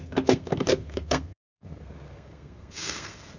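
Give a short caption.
Hands kneading and pressing slime: irregular sticky crackles, clicks and squelches.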